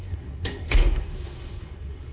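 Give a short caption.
A hinged door pulled shut: a short click.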